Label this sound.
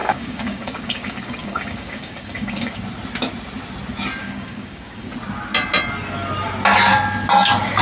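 cooking utensils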